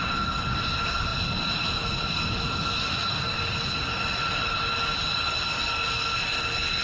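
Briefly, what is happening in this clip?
Jet engines of a B-2 Spirit stealth bomber (four GE F118 turbofans) running at taxi power: a steady high whine over a rush of exhaust.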